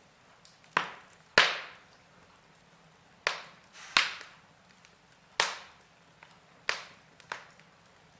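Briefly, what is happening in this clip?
Wood logs burning in a fireplace, crackling with irregular sharp pops and snaps over a low steady background.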